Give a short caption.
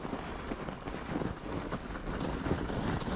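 Wind buffeting the microphone as a mountain bike rolls over snow and ice, with scattered small knocks.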